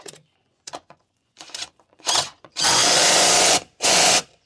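DeWalt cordless driver running on a seat-mounting bolt: a few short blips, then two longer runs of about a second and half a second, very loud.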